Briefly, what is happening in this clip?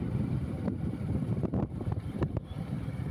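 Heavy wind buffeting on the microphone while riding on a moving two-wheeler, with a low rumble of travel underneath and irregular gusty thumps.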